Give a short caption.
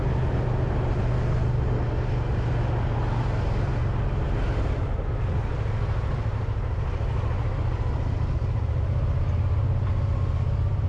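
Steady low rumble of wind on the microphone while cycling along a road, with motor traffic passing.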